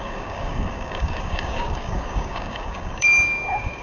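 A bicycle's handlebar bell rung once about three seconds in: a single bright ding that rings on briefly and fades. Under it is the steady wind and road noise of the moving bicycle.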